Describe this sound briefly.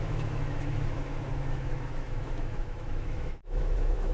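Ford L9000 dump truck's diesel engine heard from inside the cab, pulling away with its pitch rising and falling through the gears.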